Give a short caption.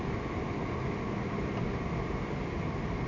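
Steady road and engine noise inside a moving car's cabin, an even rushing hum that does not change.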